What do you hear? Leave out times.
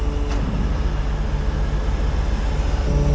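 Heavy truck's diesel engine idling steadily.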